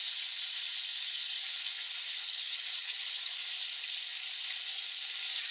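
Floured chuck roast sizzling steadily in hot oil in a Dutch oven as it is seared brown on its edges, an even hiss with no breaks.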